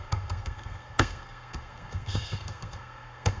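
Typing on a computer keyboard: irregular key clicks, with two sharper, louder keystrokes, one about half a second in and one near the end.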